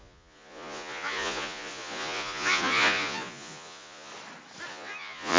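Rushing, hissing swish of an animal sliding on its belly down packed snow, swelling and fading, with a louder whoosh near the end.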